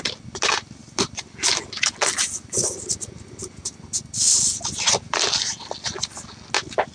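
Card stock being folded, creased and moved about on a crafting mat: faint scattered paper rustles, taps and clicks, with a brief brushing swish about four seconds in.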